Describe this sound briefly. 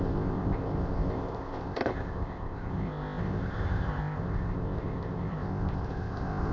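Loud, steady rumbling wind and street noise on an action camera's microphone.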